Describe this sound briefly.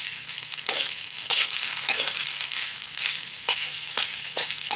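Rice stir-frying in a metal wok: a steady sizzle, with a spatula repeatedly scraping and clinking against the pan as the rice is turned.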